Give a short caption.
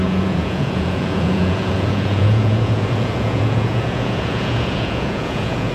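Jet airliner taxiing at idle, an Airbus A320 with IAE V2527 engines, heard through a steady din like road traffic.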